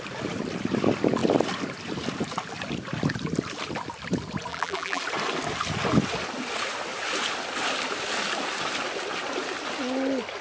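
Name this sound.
wading splashes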